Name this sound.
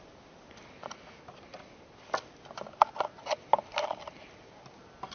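fishing tackle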